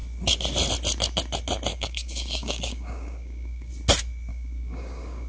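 A kitten scuffling: a rapid run of short scratchy ticks, about eight a second, for over two seconds, then a single sharp click about four seconds in.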